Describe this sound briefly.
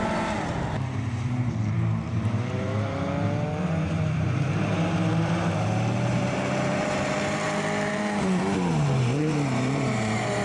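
Engines of folkrace cars racing on a dirt track, revving up and down through the gears as they drive and pass. The sound changes abruptly a few times.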